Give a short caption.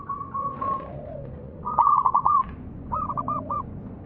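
Zebra dove cooing.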